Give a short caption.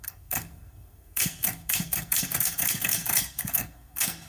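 Olympia SM2 manual portable typewriter being typed on: sharp key and type-bar strikes in quick runs broken by short pauses.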